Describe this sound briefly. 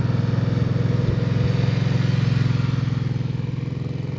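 Four motorcycles ride past in turn through a tight bend. Each engine's note rises and falls as the bike accelerates and goes by. The sound cuts abruptly from one bike to the next.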